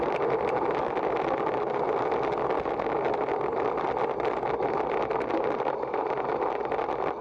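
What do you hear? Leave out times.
Steady rushing noise of wind and road, unbroken.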